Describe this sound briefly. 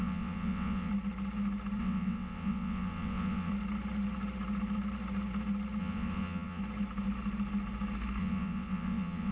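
Motorcycle engine idling steadily: a constant low hum with no revving.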